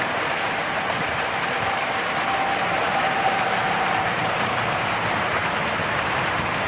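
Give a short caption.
Partly frozen waterfall: a steady rush of water falling and splashing through ice, with distant highway traffic hum underneath.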